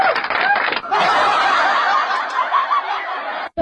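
A woman laughing and giggling into a microphone, in short bursts at first and then in a longer run, cut off briefly near the end.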